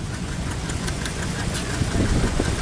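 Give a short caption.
Several vintage farm tractors running at low speed as they drive past, a steady low engine chugging.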